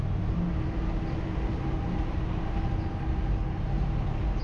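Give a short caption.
Steady wind and road rumble from riding along a city street, heaviest at the low end.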